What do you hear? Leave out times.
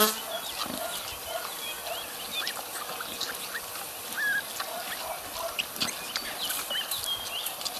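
A sow and her nursing piglets: scattered soft grunts and small squeaks over a steady background hiss.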